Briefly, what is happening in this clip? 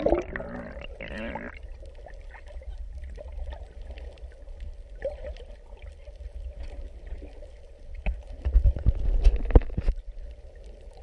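Water rushing and rumbling around an underwater action camera.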